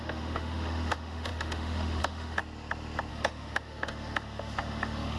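Off-road side-by-side race car's engine idling steadily, with a scatter of short, sharp clicks and taps over it.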